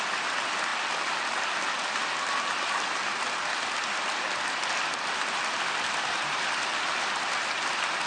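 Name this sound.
audience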